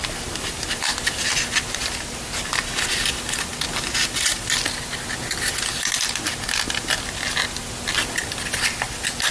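Paper rose petals crinkling and crackling as fingers pinch and press them into place, in scattered short, crisp rustles, the sharpest one about a second in.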